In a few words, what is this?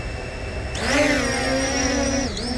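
drone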